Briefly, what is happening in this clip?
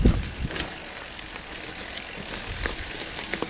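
Mountain bike rolling down a rough dirt singletrack covered in dry leaf litter.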